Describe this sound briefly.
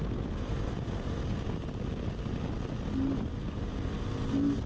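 Single-cylinder dirt bike engine running at a steady cruising speed under heavy wind rush on the microphone.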